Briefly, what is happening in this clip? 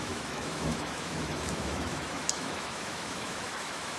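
Rain falling steadily on brick paving, a constant hiss. Three spells of low rumbling rise over it.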